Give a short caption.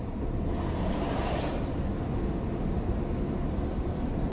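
Steady low rumble of engine and tyre noise inside a moving car's cabin.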